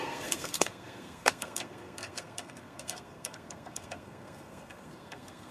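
Small sharp clicks and taps of pliers and a hose clamp being worked onto a rubber fuel line at a small engine's carburetor, after a brief louder scuffle at the start; the clicks thin out in the second half.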